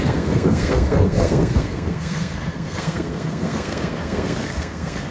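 Wind buffeting the phone's microphone over the low, steady running of the shanty boat's motor as it cruises on the river, with water washing past the hull.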